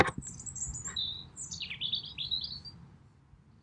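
A sharp click, then a songbird singing in the open air: a run of high chirps followed by a string of quick falling and rising whistled notes that stop about three seconds in.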